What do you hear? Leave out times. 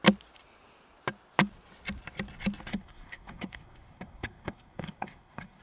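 A hatchet chopping a point onto a green wooden stake whose tip is braced on a log.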